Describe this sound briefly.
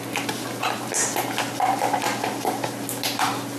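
A stirring tool clicking and scraping against the inside of a plastic mixing cup as thick cold-process soap batter is stirred, in scattered knocks that come in clusters, with a steady low hum underneath.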